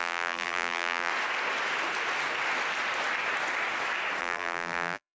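A congregation applauding: a steady, dense clatter of many hands clapping, which cuts off suddenly near the end.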